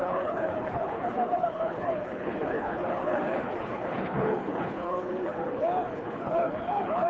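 People talking continuously over steady background noise.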